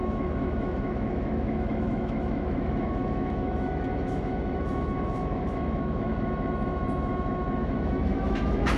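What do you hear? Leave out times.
EMD GP7 diesel-electric locomotive's 16-cylinder 567 engine running steadily.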